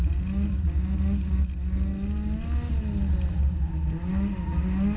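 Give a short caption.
Drift car engine heard from inside the cabin, revving up and down over and over through a slide with a heavy low rumble.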